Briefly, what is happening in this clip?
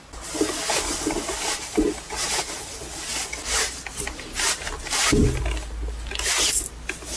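Unwrapping handling noise: a cloth drawstring bag and foam wrapping rustling as they are pulled and handled.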